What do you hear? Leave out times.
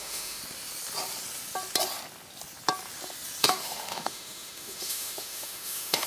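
Pork pieces sizzling in a large metal pot over a wood fire, stirred with a perforated metal ladle. The ladle gives repeated sharp scrapes and clinks against the pot over a steady frying hiss.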